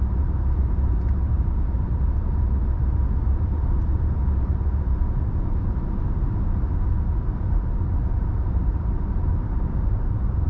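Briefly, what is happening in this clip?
Steady road noise of a car cruising, heard inside the cabin.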